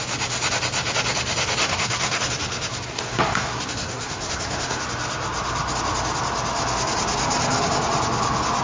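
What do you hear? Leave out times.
Coloured pencil shading on paper: a faint, continuous scratchy rubbing of the pencil across the page.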